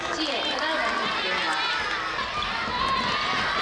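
Several girls' voices shouting and calling out over one another on a futsal court, short overlapping calls throughout.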